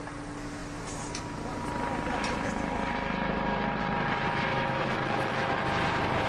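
Helicopter engine and rotor noise: a steady rumble with a turbine whine that grows louder over the second half.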